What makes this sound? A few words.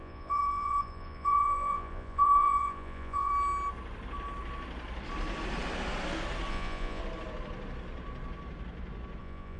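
reversing alarm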